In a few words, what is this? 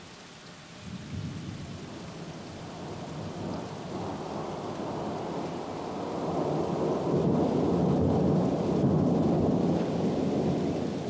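thunder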